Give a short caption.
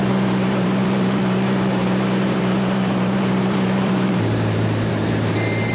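Floatplane's piston engine and propeller heard from inside the cabin: a steady drone that drops in pitch in steps as power is pulled back for the landing approach.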